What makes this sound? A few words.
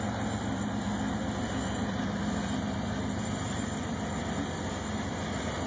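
train horn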